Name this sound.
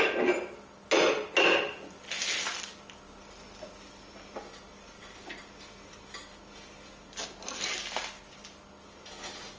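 chain puller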